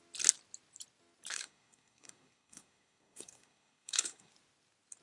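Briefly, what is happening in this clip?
Eurasian tree sparrow bathing in a shallow bird bath.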